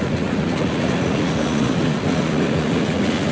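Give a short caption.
Freight cars of a mixed freight train rolling past.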